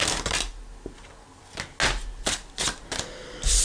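Tarot cards being drawn from a deck and laid on a table: a few sharp flicks and snaps of card stock, the loudest a single snap about two seconds in, then a brief rustle near the end.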